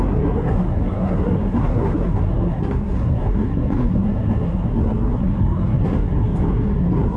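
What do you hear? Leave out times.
JR Kyushu 817 series electric train, motor car KuMoHa 817-1009, running steadily, heard from inside the car: a continuous rumble of wheels on rail under a faint steady motor tone.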